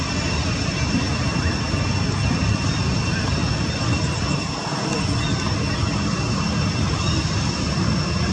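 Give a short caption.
Steady outdoor background noise, an even rushing sound with a constant high-pitched whine held over it and no distinct events.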